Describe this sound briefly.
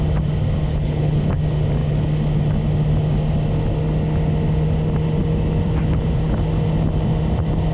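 Yamaha YZF-R6 inline-four sport-bike engine running under way at fairly steady revs.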